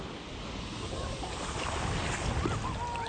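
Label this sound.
ocean waves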